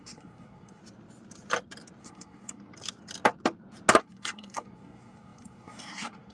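Crackling and clicking of a clear plastic takeout container being handled and opened, a quick run of sharp clicks in the middle and a short rustle about five and a half seconds in.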